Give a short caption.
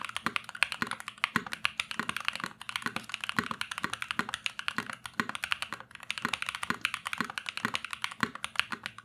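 Fast, continuous typing on a custom mechanical keyboard: an SBL with an aluminium plate, stock SWK Mocha switches, CRP keycaps, TX stabilisers and no foam.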